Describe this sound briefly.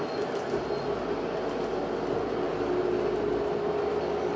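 Model trains running on a model railway layout: a steady rolling noise of wheels on the track and motors.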